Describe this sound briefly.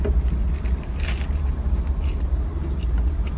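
Chewing on a crunchy hard-shell taco, with a few short crackles of the paper wrapper and sauce packet, over the steady low hum of a car idling.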